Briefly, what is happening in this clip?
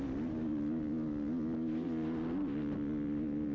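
Off-road dirt bike engine running hard at speed.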